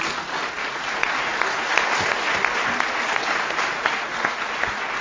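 Audience applauding, an even patter of clapping with a few sharp, louder single claps standing out. It tapers off near the end.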